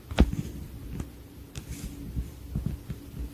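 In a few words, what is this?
hum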